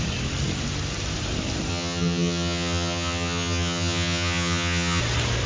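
Heavy rain pouring steadily onto a flooded road, with motor traffic driving through the water and a vehicle engine running with a low, steady hum underneath. The hum grows stronger about halfway through.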